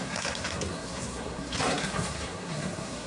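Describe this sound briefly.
Case CX210D excavator's diesel engine running steadily while it works. Sharp knocks stand out above it.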